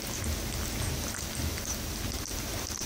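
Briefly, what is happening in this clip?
A puppy lapping milk from a metal bowl: faint, irregular small clicks from its tongue and mouth.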